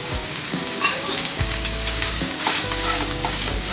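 A wooden spatula stirs and scrapes spiced fish scramble around a nonstick frying pan, with oil sizzling underneath as the added chilli powder, coriander powder and garam masala fry in. The scrapes come irregularly over a steady sizzle.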